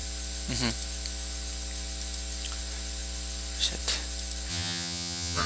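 Steady electrical mains hum in the recording, with a couple of faint clicks about three and a half seconds in. A man's voice makes two brief low mumbles, about half a second in and again near the end.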